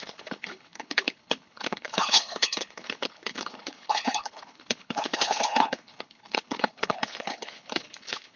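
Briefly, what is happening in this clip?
Rain falling as a dense, steady run of small ticking drops. Over it come louder metal clinks and knocks now and then as a backpacking gas-canister stove and cook pot are handled.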